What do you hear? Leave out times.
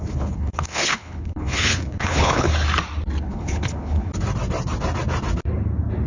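Oil pastel rubbing across paper.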